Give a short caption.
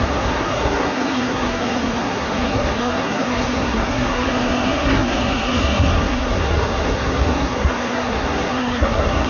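A diesel train in the station.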